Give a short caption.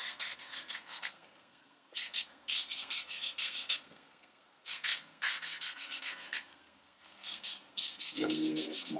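Felt-tip marker scratching and squeaking across flip-chart paper in four quick runs of short strokes, each run the drawing of a small star.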